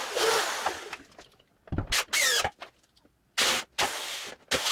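Cordless drill run in several short bursts, each winding down in pitch as the trigger is let go, driving into pine framing. Before the first burst there is a second of wood rubbing as the frame is shifted into place.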